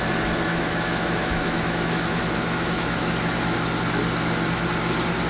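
Saltwater aquarium pumps and filtration running: a steady low hum over an even rush of moving water.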